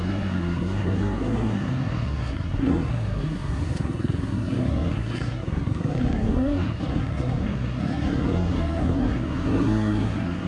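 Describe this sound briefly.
Off-road dirt bike engine running hard, its pitch rising and falling over and over as the throttle is worked, with scattered knocks and clatter.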